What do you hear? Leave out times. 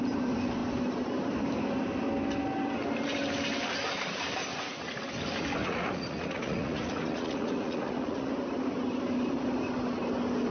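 Doosan DX300LC excavator's diesel engine and hydraulics running with a steady hum while it works a hydraulic scrap magnet over a debris pile, with scattered knocks and clanks of scrap.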